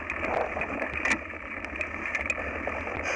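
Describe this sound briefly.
Mountain bike ridden over a rough, stony dirt singletrack, heard through a handlebar-mounted camera: a continuous rattle and clatter of the bike and mount over the ground, with many sharp knocks from bumps and a steady low rumble of wind.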